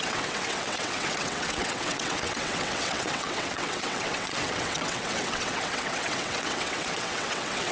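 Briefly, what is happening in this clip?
Crumpled brown packing paper crackling and rustling, set in motion by 43 prepared DC motors. The sound is a dense, steady rain-like crackle, with many small sharp crackles scattered throughout.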